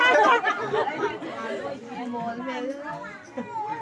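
Group chatter: several people talking over one another, loud with laughter in the first half-second, then quieter talk.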